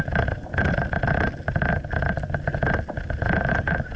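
Muffled rumble and irregular knocks of a body-worn action camera in its housing as the wearer walks, with a steady high tone behind.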